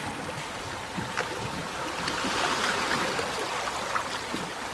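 Oars dipping and water washing along a rowed wooden boat, a soft steady splashing that swells a little in the middle, with a few faint knocks.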